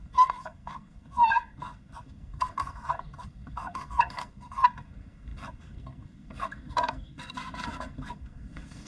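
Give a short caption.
Marker pen writing on the lid of a metal paint tin: a long run of short scratchy strokes, letter by letter, with brief pauses between words.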